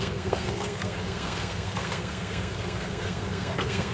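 Steady low rumble with wind and water noise, as heard from a boat under way on open water, with a few faint splashes.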